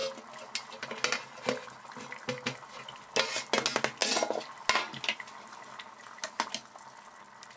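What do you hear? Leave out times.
A spoon scraping thick eggplant purée into a steel pot of pepper sauce and stirring it in, with irregular clinks and scrapes of the spoon against the pot and the wet mass.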